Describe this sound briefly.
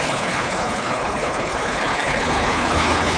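Steady outdoor background noise.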